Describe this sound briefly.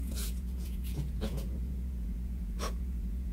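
Paper pages of a picture-book booklet being turned and handled: a few short rustles and slides, over a steady low hum.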